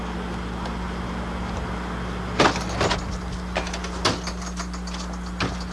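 A metal door clunks open nearly two and a half seconds in, followed by a few scattered knocks and clicks as someone comes through. A steady low hum runs underneath.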